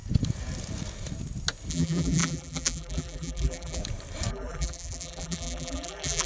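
Scale RC crawler's electric motor whining as it climbs through brush, its pitch wavering up and down with the throttle from about halfway through. Throughout there is rustling and crunching of dry brush, with sharp twig snaps.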